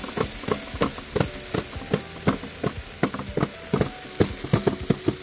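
Beads rattling and clicking in a child-operated spinning panel on playground equipment, a quick irregular stream of clicks, several a second, many with a short ringing note.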